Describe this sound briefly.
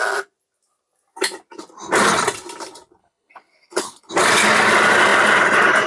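Pull-starting a 1999 Tohatsu 3.5hp two-stroke outboard: a few short pulls on the recoil starter.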